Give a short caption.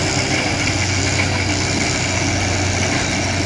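Kubota combine harvester running under load as it cuts and threshes rice: a steady low engine hum under a dense mechanical clatter and whir.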